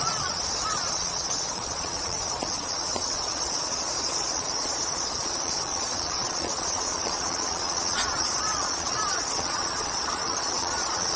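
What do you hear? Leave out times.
Steady, high-pitched insect chorus, crickets or similar, droning without a break, with a few brief faint calls now and then.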